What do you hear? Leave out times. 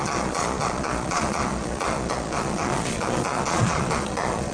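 Chalk writing on a blackboard.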